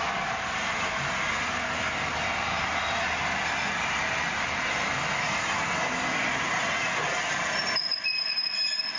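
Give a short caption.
LNER A4 steam locomotive 60007 Sir Nigel Gresley moving slowly alongside the platform, with a loud, steady hiss of steam.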